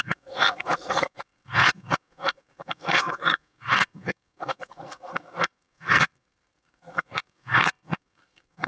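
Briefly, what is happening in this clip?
Painted wooden balls clacking against a wooden spoon, wooden cups and a wooden bowl as they are scooped up and dropped in: irregular sharp knocks, often in quick pairs or clusters, with the spoon scraping between them.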